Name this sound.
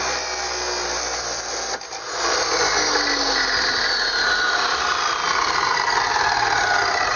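chop saw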